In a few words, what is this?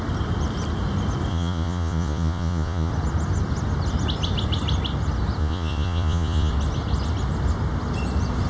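bird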